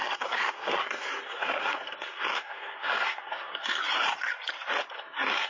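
Close-miked crunching and chewing of ice coated in matcha and milk powder, with irregular crisp crunches about twice a second.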